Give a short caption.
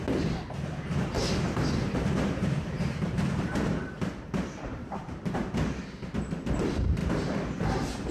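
Sparring in a boxing ring: gloved punches thudding on gloves and headgear, mixed with shoes shuffling and stamping on the ring canvas, a run of irregular thumps.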